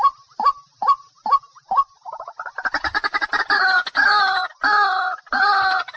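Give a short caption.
White-breasted waterhen calling.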